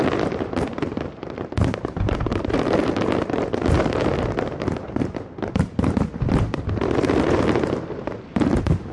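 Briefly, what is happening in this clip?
Fireworks display: aerial shells bursting with sharp bangs.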